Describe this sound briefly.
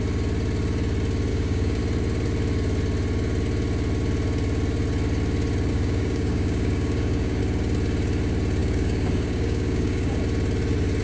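A steady engine drone that holds one unchanging pitch throughout.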